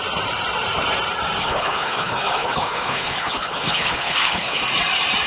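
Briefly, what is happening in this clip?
Caledonian Railway Class 439 steam tank engine passing close by with its coaches.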